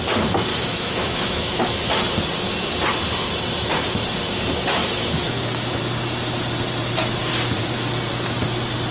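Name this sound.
rolling pin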